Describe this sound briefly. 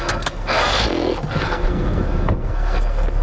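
A car running with a steady low rumble.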